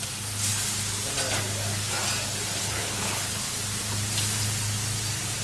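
Food sizzling on a gas grill while portobello mushrooms are turned over with a metal spatula, with a few light scrapes and clicks of the spatula on the grate over a steady low hum.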